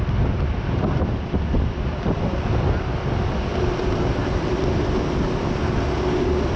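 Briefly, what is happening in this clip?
A vehicle running steadily on the move, with wind rushing over the microphone and a heavy low rumble.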